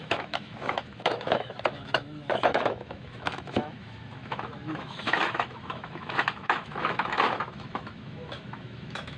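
Irregular clattering and knocking of hard objects being handled, a quick run of sharp clicks and rattles that thins out in the last couple of seconds, over a steady low hum.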